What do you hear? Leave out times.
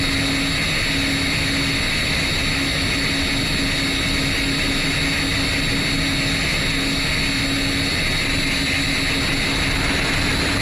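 Motors and propellers of a 10-inch FPV quadcopter running steadily in cruise, a constant whir with hiss and a low hum that flickers on and off.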